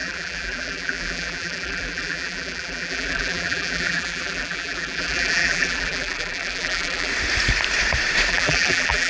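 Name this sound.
whitewater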